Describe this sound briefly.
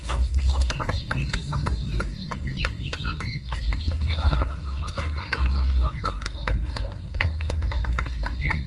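Young chickens clucking softly while pecking grain from a shallow feed pan, with many quick, sharp clicks of beaks striking the pan and grain. A steady low rumble runs underneath.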